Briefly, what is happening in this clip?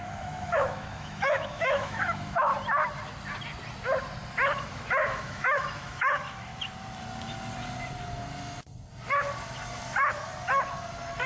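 Dog barking repeatedly in quick runs of sharp barks at a drone flying over it, the drone's motors a steady whine underneath.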